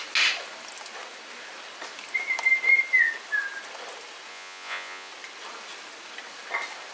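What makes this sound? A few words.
tapping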